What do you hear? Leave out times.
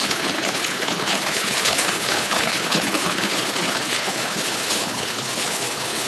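Märklin HO scale model trains running on the layout track: a steady rolling rumble with frequent irregular sharp clicks as the wheels pass rail joints and points.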